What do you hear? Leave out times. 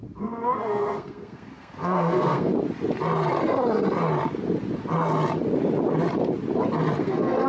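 Male lion roaring.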